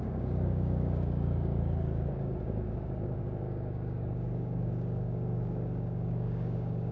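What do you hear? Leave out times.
2022 Indian Challenger V-twin running through a Dr Jekill & Mr Hyde exhaust while riding.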